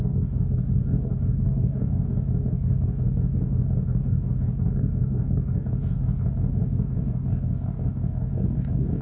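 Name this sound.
car engine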